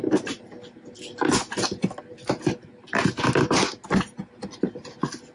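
Cardboard box being opened by hand: irregular scraping, rustling and short tearing sounds as the tape seals are cut and the cardboard is worked loose.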